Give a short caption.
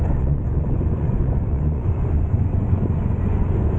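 Motorcycle riding at a steady speed: the engine's steady running mixed with low wind rumble on the bike-mounted microphone.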